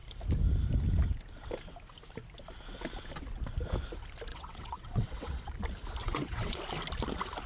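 Water lapping and splashing against a jet ski's hull in shallow water, in small irregular slaps; no engine is heard running. A louder low rumble of wind on the microphone comes about half a second in.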